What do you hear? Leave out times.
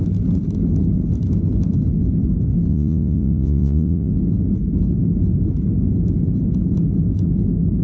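Jet airliner's engines at takeoff thrust, heard from inside the cabin as a steady, loud low rumble through the takeoff run and initial climb.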